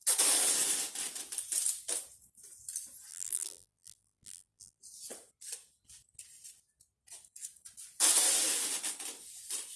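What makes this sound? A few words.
packing tape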